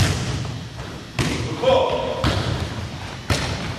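A volleyball being struck during a foot volleyball rally: four sharp thuds about a second apart, with a short shout between them.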